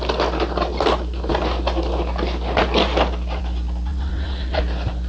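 Clear plastic packaging crinkling and clicking in short bursts as an action figure is handled and pulled from its plastic clamshell tray, over a steady low hum.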